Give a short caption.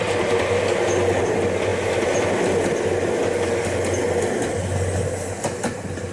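Ohmi Railway 800-series electric train passing by.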